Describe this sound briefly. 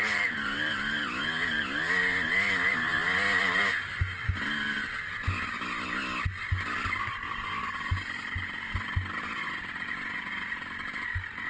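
Enduro motorcycle engine heard from on board, its revs rising and falling over and over as it rides through mud, with frequent knocks from the bike over rough ground.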